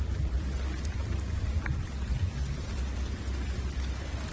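Wind buffeting the microphone outdoors: a steady, fluctuating low rumble under an even hiss.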